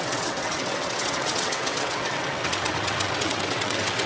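Large-scale garden railway model train running on outdoor track, its wheels clicking rapidly over the rail under a steady rolling hiss. A low hum comes in about two-thirds of the way through.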